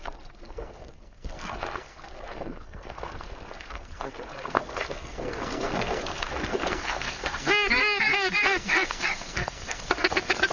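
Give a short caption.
Duck quacking.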